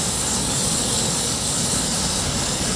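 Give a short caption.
Steady rushing of a fast mountain river.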